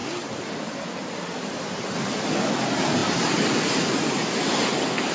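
Storm surf and foaming seawater surging up the beach and over a paved patio: a steady rushing wash that grows a little louder partway through.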